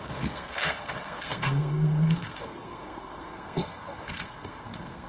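A cat playing with a live mouse on a wooden floor: sharp taps and scuffles of paws and the mouse on the boards, the loudest a little under a second in. A few short, high squeaks come through, and a short low hum sounds about two seconds in.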